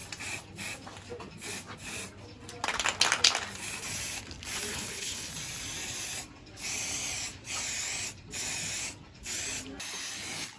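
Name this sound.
spray paint can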